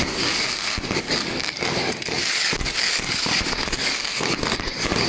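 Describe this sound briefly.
The four fireworks of a consumer set fired all at once: a dense, unbroken barrage of launches, bangs and crackling aerial bursts.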